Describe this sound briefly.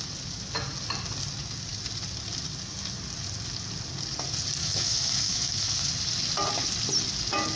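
Shredded cabbage, carrots and peas sizzling in oil in a stainless-steel kadai while a slotted metal spatula stirs them, with a few sharp clinks and scrapes of the spatula against the pan.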